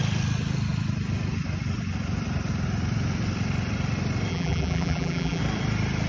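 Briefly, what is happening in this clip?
Small motor scooter engines running steadily while riding along a road, a continuous low engine drone with road noise.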